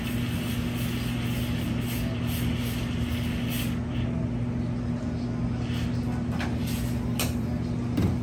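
Steady hum of espresso-bar machinery while a Cuban latte is made. A soft hiss stops about three and a half seconds in, a few light clicks follow, and there is one sharp knock near the end.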